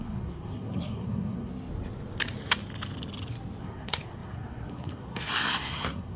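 Handling sounds on a tiled tabletop: a few sharp taps and clicks as a glass of water and painting materials are picked up and put down, then a brief rustle about five seconds in.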